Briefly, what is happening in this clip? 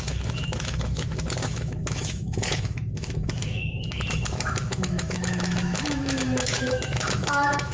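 Kitchen handling noises while fish are scored and seasoned by hand.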